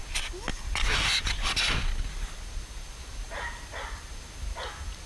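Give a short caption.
Dog panting close to the camera.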